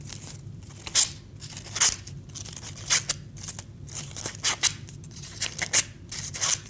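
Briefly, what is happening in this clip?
Strips of brown paper bag being pulled one after another along an open scissor blade to curl them.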